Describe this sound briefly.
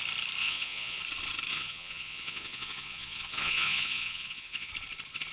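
Dirt bike engine running under way on a forest trail, its pitch rising and falling constantly with the throttle.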